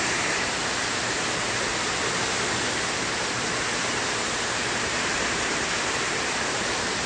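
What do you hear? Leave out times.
Turbulent water boiling up in a hydroelectric dam's tailrace from the turbine outflow.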